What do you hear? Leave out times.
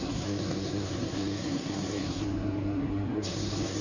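Gravity-feed paint spray gun hissing steadily as it sprays a coat of filler.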